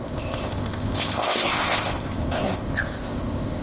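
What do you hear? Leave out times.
Outdoor waterside ambience: small birds chirping on and off over a steady water-like rushing noise.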